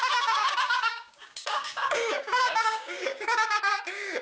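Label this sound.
laughter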